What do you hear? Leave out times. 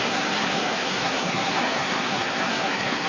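A steady, even hiss of outdoor ambient noise.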